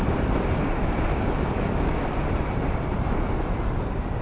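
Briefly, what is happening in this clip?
Motorcycle riding at a steady pace, heard as a steady rush of wind on the microphone with engine and road noise underneath.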